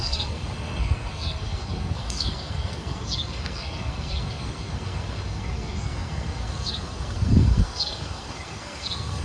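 A bird calls repeatedly in short, high chirps that slide downward, roughly one a second with a short pause midway. Under it runs a steady low rumble of wind, with a louder swell about three-quarters of the way in.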